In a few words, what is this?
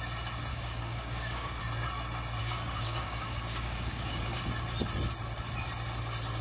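bulldozer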